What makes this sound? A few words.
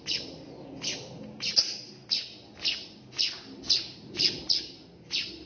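weaver bird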